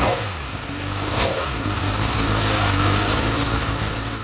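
Motorcycle engine running steadily, with two short sweeping rises in level in the first second and a half.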